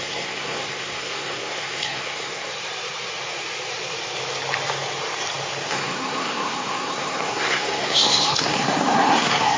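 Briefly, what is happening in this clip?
Steady outdoor background hiss.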